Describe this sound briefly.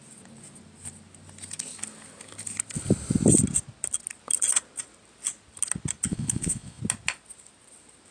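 A screwdriver turning a long screw into an aluminium servo saver on an RC steering servo, with small metallic clicks and scrapes.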